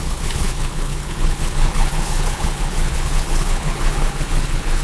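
Car engine idling steadily, a low even rumble heard from inside the cabin with the driver's door open.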